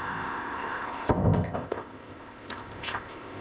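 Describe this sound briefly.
Metal clanks and knocks as transformer cores and copper coils are handled and broken apart in a press, over a steady low hum.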